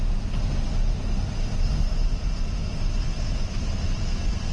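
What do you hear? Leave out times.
Ashok Leyland diesel bus engine running under way, heard from inside the front of the cabin along with road noise.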